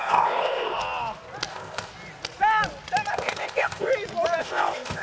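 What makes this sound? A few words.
shouting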